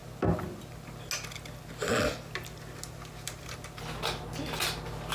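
Scattered light clicks and taps as a plastic sauce bottle is shaken and set down on the table and chicken is picked at over a plate and foil, with a duller knock about half a second in.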